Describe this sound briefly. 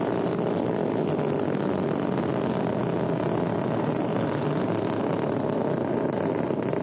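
Ariane 5 rocket lifting off.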